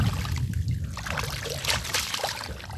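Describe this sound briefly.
Shallow muddy water splashing and sloshing in irregular bursts as hands grope through it and legs wade in the mud.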